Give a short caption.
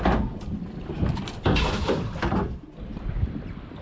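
Wind buffeting the microphone on a small fishing boat at sea, a steady low rush broken by a string of short, sharp knocks and splashes.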